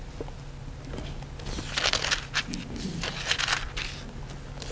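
Paper rustling in several short bursts as sheets of notes are handled and turned, over a low steady room hum.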